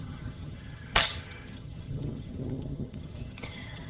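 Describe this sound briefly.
Rustling and low rumbling of a woven blanket and clothing as a person lying on a yoga mat pulls the blanket over herself and settles.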